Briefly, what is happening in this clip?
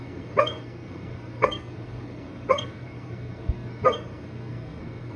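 A dog hiccuping.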